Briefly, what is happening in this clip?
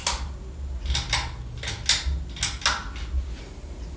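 Pull-chain switches of a Harbor Breeze Ocracoke ceiling fan clicking, about four pulls in a row, each a quick double click, as the light is switched off and the fan is stepped through its speed settings. A low steady hum runs underneath.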